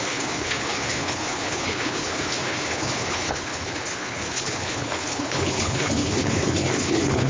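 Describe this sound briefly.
Steady rain pattering down.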